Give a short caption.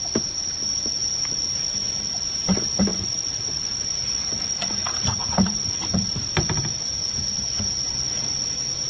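A steady, high-pitched insect drone, one unbroken tone, with scattered knocks, clacks and rustles from bamboo poles being handled and fitted against a tree trunk.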